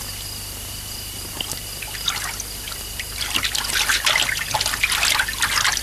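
Bathwater splashing and dripping as a person rises out of a bubble bath, water streaming off into the tub. Scattered splashes start about one and a half seconds in and grow into a busy run of splashing and trickling near the end.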